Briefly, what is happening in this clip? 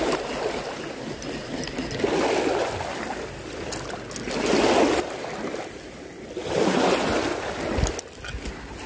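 Small waves washing onto the shore.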